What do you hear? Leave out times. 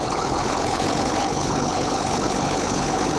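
A 1965 Caterpillar D8H bulldozer's six-cylinder diesel engine running steadily.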